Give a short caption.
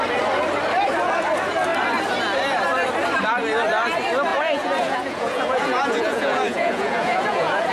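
Crowd chatter: many people talking at once around the listener, a steady babble of voices.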